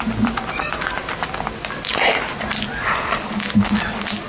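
Close-up sounds of a person chewing and eating, a run of small, sharp, wet mouth clicks, a little louder about two seconds in.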